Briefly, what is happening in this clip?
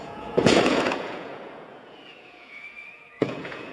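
Bird-scarer (Vogelschreck) firecrackers going off. A rushing noise comes first.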